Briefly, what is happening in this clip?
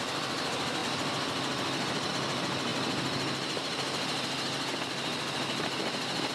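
Steady drone of a small helicopter's engine and rotor heard inside the cabin in flight.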